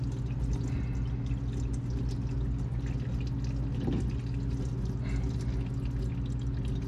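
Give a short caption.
Hot engine oil pouring and splattering from the crankcase drain hole of a Can-Am Outlander into a drain pan, with a steady low hum underneath. The oil is at operating temperature after a long warm-up idle.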